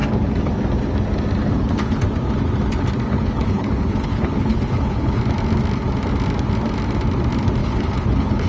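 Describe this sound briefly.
Candy Smart Touch tumble dryer running a load of bedding and towels, a steady whoosh and hum of motor, fan and turning drum, with occasional faint clicks.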